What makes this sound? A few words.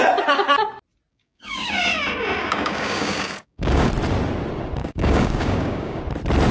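laughter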